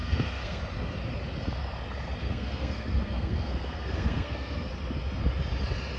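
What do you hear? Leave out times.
Steady distant drone of a de Havilland Otter floatplane's engine running.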